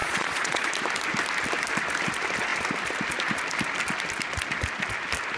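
Stadium crowd applauding, a dense patter of many hands clapping, easing off slightly near the end.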